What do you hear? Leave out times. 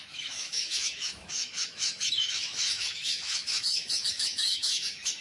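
A flock of budgerigars chattering, chirping and squawking in a rapid, continuous warble.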